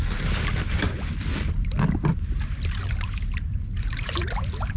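Water lapping and splashing against the hull of a small inflatable boat, over a steady low rumble, with a louder splash or knock about two seconds in.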